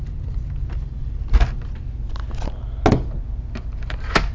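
Clicks and knocks of a laptop hard drive being worked loose and pulled out of its bay. Light clicks run through it, with three louder knocks about a second and a half apart, over a steady low hum.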